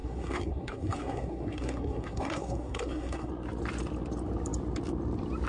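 Small fishing boat's engine running steadily, with scattered sharp clicks and rattles over it.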